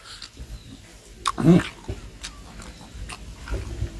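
Close-up eating sounds: wet chewing and lip-smacking on a mouthful of rice and smoked pork, scattered short clicks, with one louder short grunt about one and a half seconds in.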